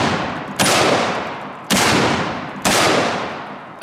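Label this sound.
revolver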